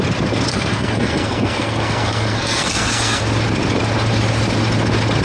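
Freight train of tank wagons rolling past on the rails: a steady rumble of wheels with small rapid clicks and a low hum underneath.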